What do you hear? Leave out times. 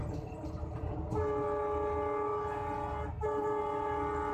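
Diesel locomotive running, heard from inside its cab with a steady engine drone and track noise.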